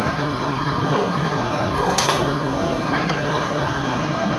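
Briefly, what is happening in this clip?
Steady running rumble of a São Paulo Metro Line 5 train heard from inside the car, with another Line 5 train passing close alongside on the next track.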